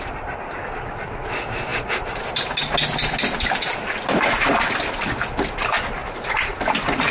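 Dogs playing in a shallow pool of water: irregular splashing and sloshing that starts about one and a half seconds in.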